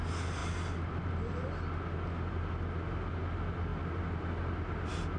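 Steady low drone of a car's engine and road noise heard inside the cabin, with a man yawning over it: breathy hisses near the start and again about four and a half seconds in.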